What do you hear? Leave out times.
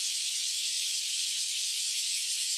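Chorus of cicadas.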